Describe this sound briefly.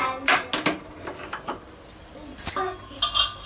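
Stainless steel cookware clinking and clattering.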